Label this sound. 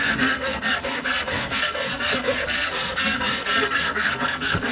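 file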